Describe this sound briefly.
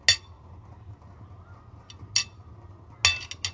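Metal fork and spoon clinking against a ceramic plate: sharp, short clinks in small groups of one to three.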